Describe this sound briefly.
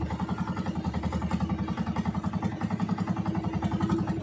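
Small outrigger boat's engine running steadily while the boat is underway, a continuous motor hum with a fast, even firing pulse.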